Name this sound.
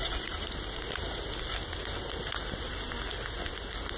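fire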